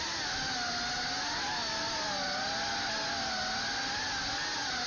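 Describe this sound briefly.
FPV quadcopter's brushless motors and propellers whining, heard through the camera mounted on the drone.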